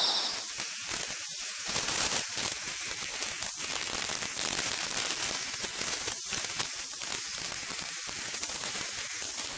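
Rustling and crackling of camping gear and fabric being handled and packed, with many quick small knocks and crackles throughout.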